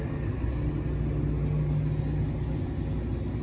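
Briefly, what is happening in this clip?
Caterpillar 312 excavator's diesel engine and hydraulics working under load, heard from inside the cab as the bucket digs and moves dirt.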